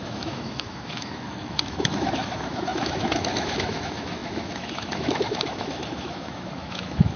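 Feral pigeons cooing, with scattered light clicks and a single low thump near the end.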